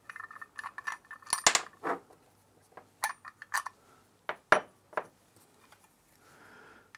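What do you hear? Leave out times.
Small metal clicks, taps and scrapes as a vintage Ripault petrol gauge is taken apart by hand and the small screws of its bezel are worked with a screwdriver.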